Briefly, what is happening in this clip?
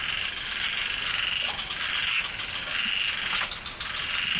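A chorus of frogs calling in quick repeated notes, with a faint steady high tone behind.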